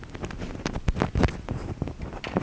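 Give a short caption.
Handling noise from a wireless microphone: irregular clicks, knocks and rubbing while its dead battery is swapped out.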